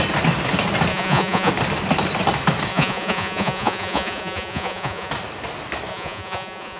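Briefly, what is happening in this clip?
Passenger coaches rolling past with their wheels clicking over the rail joints, a steady clickety-clack.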